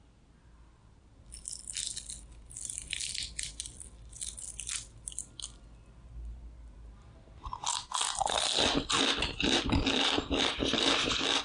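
Crispy deep-fried shredded-potato balls crunching as they are bitten and chewed, close to the microphone. A few sharp crunches come about one and a half seconds in, then dense, rapid crunching from about seven and a half seconds in.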